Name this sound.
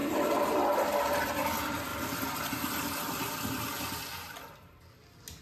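toilet flush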